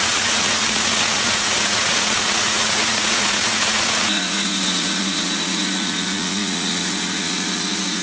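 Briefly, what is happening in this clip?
Tormach PCNC 770 CNC mill milling aluminium plate with a Shear Hog indexable cutter.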